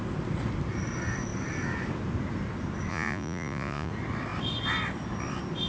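Birds calling outdoors, several short harsh calls over a steady low background rumble.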